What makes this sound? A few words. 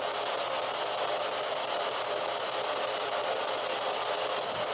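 static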